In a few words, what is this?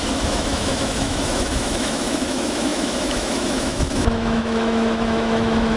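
grain auger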